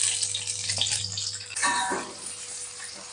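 Sliced carrots and green beans sizzling in hot oil in a wok with frying sausage, garlic and shallots; the sizzle steps up louder about one and a half seconds in.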